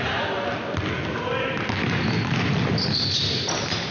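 A basketball bouncing on a hardwood gym floor during play, with a few short high squeaks a little after three seconds in and indistinct voices echoing in the large hall.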